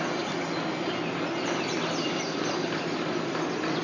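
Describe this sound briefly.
Outdoor ambience: a steady low background noise with small birds chirping faintly.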